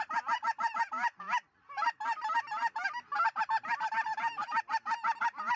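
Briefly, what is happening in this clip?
Dense, continuous goose honking: many short calls overlapping in a steady chorus.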